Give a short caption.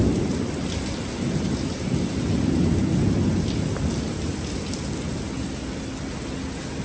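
Heavy rain falling steadily on a parking lot.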